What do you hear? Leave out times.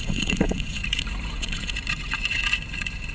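Underwater sound of a 3-inch gold dredge's suction nozzle sucking up streambed gravel: stones clicking and knocking as they are drawn into the hose, over a steady high whine.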